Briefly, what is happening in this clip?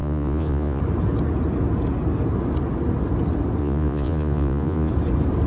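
Steady low rumble of a jet airliner's cabin in flight, with a few faint clicks of plastic cutlery on the meal tray.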